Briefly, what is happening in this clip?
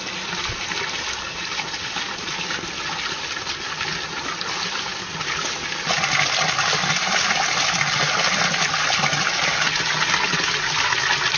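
Water pouring from a spout and splashing steadily into a stone trough.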